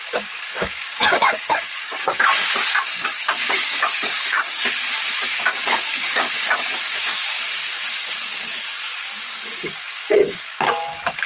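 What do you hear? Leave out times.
Vegetables frying in a pan: a steady sizzle with repeated knocks and scrapes of a spoon stirring them.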